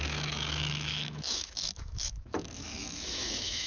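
Masking tape being pulled off the roll in long strips, a crackling rip. There is one long pull, a few short ones about halfway through, then another long pull.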